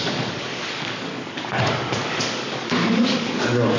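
A few scattered thuds and knocks of feet landing and stepping on a chipboard floor in an echoing hall as several people swing their legs up in kicks, with faint voices near the end.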